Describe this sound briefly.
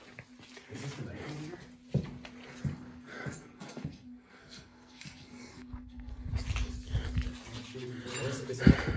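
Muffled low voices and movement noise.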